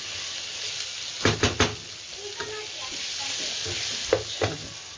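Onions with ground ginger, garlic and green chillies sizzling in oil in a non-stick pot, stirred with a wooden spatula that knocks sharply against the pot a few times.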